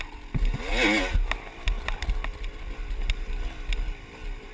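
Dirt bike engine heard from a camera mounted on the bike, its pitch rising and falling with the throttle, with a strong rev about a second in. Wind buffets the microphone in a low rumble throughout, and sharp knocks come through as the bike rides over rough ground.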